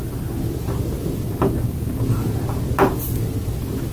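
Small flathead screwdriver clicking against a circuit-board terminal block screw as the screw is backed out: a faint tick about one and a half seconds in and a sharper click about three seconds in, over low room tone.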